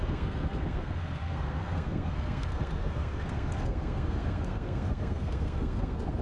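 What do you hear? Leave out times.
Steady wind noise on the microphone of a camera riding along on a racing bicycle at speed, heaviest in the low end.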